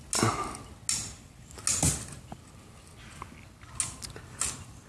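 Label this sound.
hand winch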